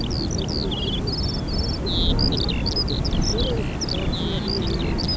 birds, vistors of the park
the city, the country & me: april 3, 2011